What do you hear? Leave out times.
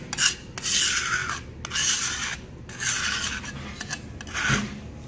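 Metal putty knife scraping across a concrete floor in repeated short, rasping strokes, working crack filler back into a floor crack.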